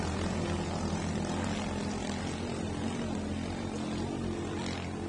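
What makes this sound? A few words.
boat engine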